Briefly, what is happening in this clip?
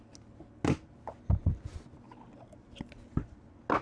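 A trading card box being handled with gloved hands: a scatter of sharp taps and knocks as it is slid out of its sleeve, set down on a table and opened, with light rustling between.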